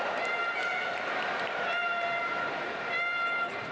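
Stadium crowd noise with a horn sounding long held notes over it, dropping out briefly near the end.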